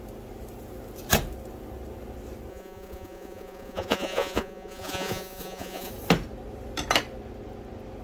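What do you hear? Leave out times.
Slotted spatula knocking and scraping in a skillet and against a plate as a grilled tuna melt is lifted out and set down.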